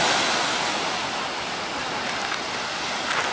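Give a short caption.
Surf breaking and washing up a steep sandy beach: a steady rushing that swells and eases slowly, with some wind on the microphone.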